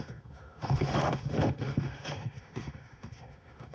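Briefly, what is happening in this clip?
Pages of a coloring book being turned and handled.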